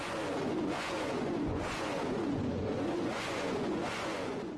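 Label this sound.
motorcycle engine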